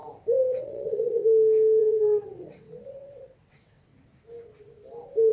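Female puter pelung dove, a domestic ringneck dove, cooing in her call to a male. A short opening note leads into a long, drawn-out low coo held steady that slides down at its end. A short closing note follows, and after a brief pause the next coo begins near the end.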